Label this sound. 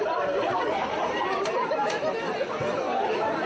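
crowd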